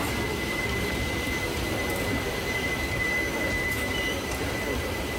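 Express train moving on the rails: a low wheel rumble with a steady high-pitched wheel squeal that is loudest about two to four seconds in.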